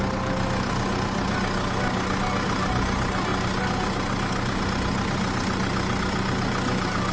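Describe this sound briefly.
Diesel engine of a JCB backhoe loader running steadily.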